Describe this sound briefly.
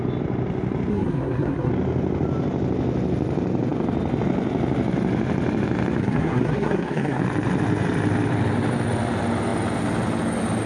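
Military helicopters flying over in formation.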